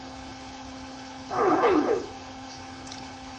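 Steady low electrical mains hum from a powered-up home-built audio power amplifier at idle, with no signal playing. About one and a half seconds in, a short pitched sound falls in pitch over it.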